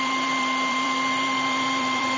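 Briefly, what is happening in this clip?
Milagrow Sea Gull robot vacuum cleaner running: a steady motor hum and hiss with constant tones, broken by a few short knocks.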